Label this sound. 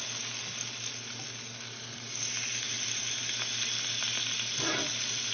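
frying pan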